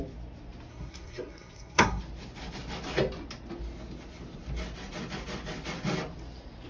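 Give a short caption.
Long-handled scrub sponge rubbing back and forth on the glass bottom of an empty 50-gallon aquarium, scrubbing off algae with vinegar.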